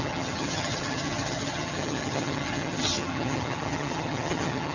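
A steady low hum over a faint hiss, with a single faint click about three seconds in.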